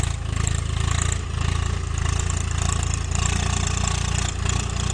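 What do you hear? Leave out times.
Swaraj 855 FE tractor's three-cylinder diesel engine running under load as the tractor drags a rear blade through loose soil.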